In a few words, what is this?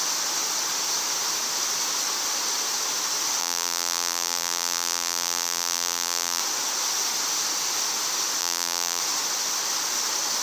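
ambient noise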